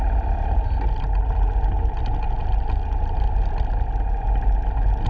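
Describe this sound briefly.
Harley-Davidson motorcycle's V-twin engine running as the bike rides along, with wind rumbling on the microphone.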